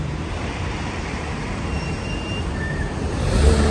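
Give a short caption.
Road traffic running steadily.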